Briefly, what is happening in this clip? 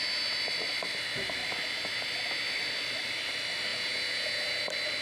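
Steady night chorus of calling frogs and insects, with a few small clicks.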